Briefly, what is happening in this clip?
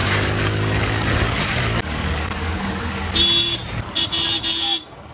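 Motorcycle engine running and revving up through the gears with wind rush on the microphone.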